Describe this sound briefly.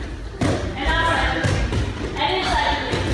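High-pitched voices calling out across a large hall, with occasional thuds of hands and feet striking the floor mats as children crawl.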